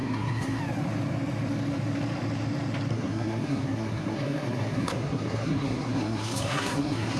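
Purse-seine fishing boat's engine running steadily, a low drone mixed with the rush of water churned up in the wake.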